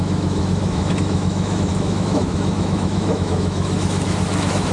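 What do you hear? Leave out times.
Dodge M37's flathead straight-six engine running at low, steady revs as the truck crawls along a dirt trail.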